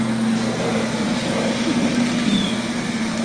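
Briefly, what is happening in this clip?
Outdoor ambience at a train stop: a steady low hum over traffic noise that swells and fades, with a few faint short high chirps scattered through.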